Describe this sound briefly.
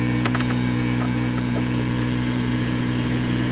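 Steady low hum made of several even tones.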